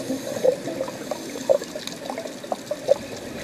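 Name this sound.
scuba bubbles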